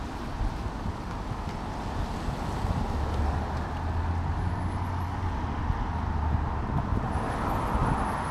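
Street traffic: motor vehicles passing, with a steady low engine hum from about two and a half to six and a half seconds in and another vehicle swelling past near the end. Wind rumbles on the microphone underneath.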